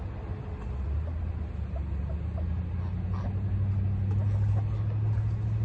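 Low, steady engine rumble that swells about half a second in and is loudest around three and a half to four and a half seconds in, with faint short chirps over it.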